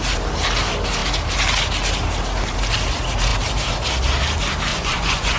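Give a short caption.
A stain-soaked rag rubbing over the woven strands of a wicker basket planter: a steady run of short, scratchy strokes as the wood stain is worked in.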